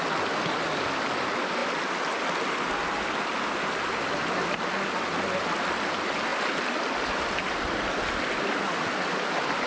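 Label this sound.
stream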